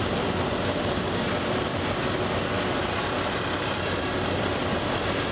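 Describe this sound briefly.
Diesel engines of heavy construction machinery, tracked excavators and a crawler crane, running together in a steady din with a steady hum.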